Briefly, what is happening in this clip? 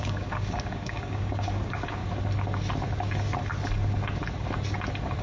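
Large pot of keşkek, wheat and chicken thighs in water, simmering on a gas stove: faint, irregular bubbling pops over a low steady hum.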